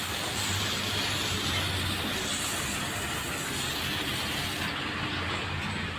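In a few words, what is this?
water sprayer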